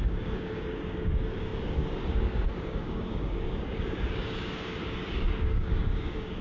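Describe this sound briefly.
Claas self-propelled forage harvester running under load while chopping maize, a heavy steady drone with a held hum, mixed with the tractor running alongside; wind buffets the microphone in low gusts.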